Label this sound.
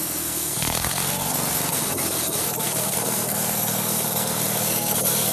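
sawmill engine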